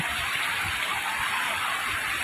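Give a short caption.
Shallow river flowing over a stony bed: a steady, even trickling rush of water.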